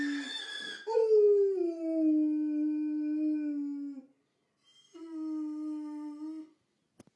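Dog howling, set off by a phone ringing: a howl trailing off, then a long howl that slides down in pitch and holds, then a shorter one. A single short click near the end.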